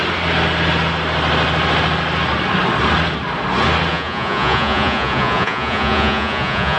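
Toyota forklift's engine running under load as it is manoeuvred, its pitch shifting and dipping about two and a half to three and a half seconds in.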